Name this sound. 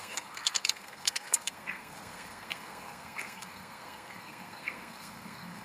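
camp chair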